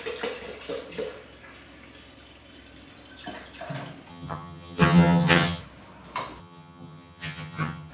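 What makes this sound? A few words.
water pouring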